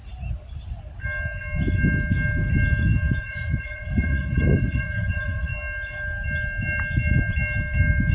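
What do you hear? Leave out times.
Adelaide 3000/3100 class diesel railcars approaching and running into the station, with a low rumble that swells and fades.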